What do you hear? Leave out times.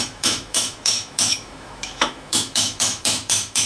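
A small hammer tapping a roll pin into the milling machine's captive drawbar: about fifteen sharp metallic taps.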